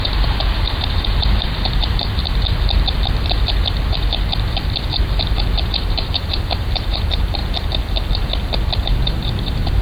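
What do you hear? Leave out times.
European beaver chewing willow bark and twigs.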